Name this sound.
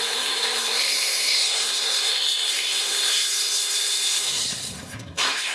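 circular saw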